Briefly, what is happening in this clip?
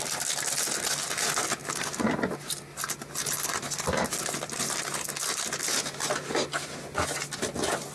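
Tissue paper crinkling and rustling as it is unwrapped from small toy pieces, with scattered sharp clicks from handling the pieces.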